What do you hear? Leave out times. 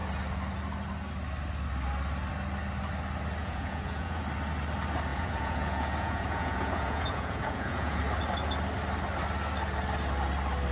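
Diesel engine of earthmoving machinery (a mini bulldozer or dump truck) running steadily with a deep hum.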